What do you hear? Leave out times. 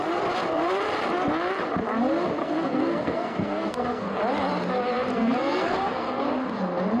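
Two drift cars running in tandem, their engines revving hard with the pitch rising and falling again and again as the throttle is worked, over a steady hiss of spinning, sliding tyres.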